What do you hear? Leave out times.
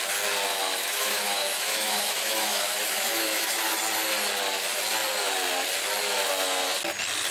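Electric angle grinder with an abrasive disc grinding a leaf-spring steel knife blade, the motor's pitch wavering as the disc is pressed against the steel.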